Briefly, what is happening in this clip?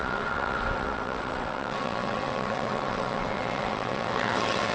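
Claas Trion 720 combine harvester running while cutting barley: a steady mechanical drone from its Cummins engine and threshing gear.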